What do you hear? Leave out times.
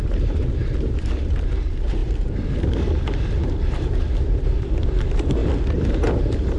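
Wind buffeting the camera microphone while riding a cyclocross bike: a steady low rumble, with scattered clicks and rattles throughout.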